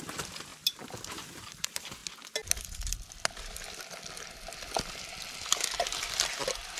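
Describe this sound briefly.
Food frying and sizzling in camp cookware, with scattered clinks and scrapes of utensils against the pots and pan.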